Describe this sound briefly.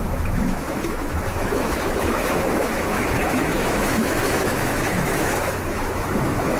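Steady rushing of a waterfall pouring into a pool.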